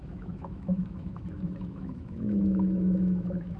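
Water trickling and gurgling along a shallow channel, with small drip-like clicks, over a steady low hum that swells into a sustained droning tone about two and a half seconds in.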